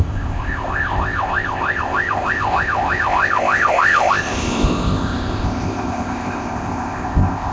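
An emergency vehicle siren sounding a fast yelp: a tone sweeping up and down about two to three times a second for about four seconds, then cutting off. A steady low rumble of road traffic runs underneath.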